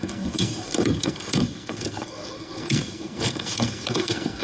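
Irregular sharp clicks and scrapes of a small trim-removal tool being worked under a windshield's chrome reveal molding, prying at the retaining clips through packed debris of twigs and pine needles.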